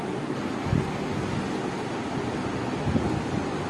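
Steady background hiss of room noise, with two soft low thumps, about a second in and again just after three seconds.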